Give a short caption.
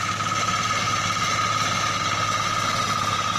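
Engine of a walk-behind soybean reaper running steadily while its cutter bar cuts standing soybeans: a low hum with a steady high whine over it.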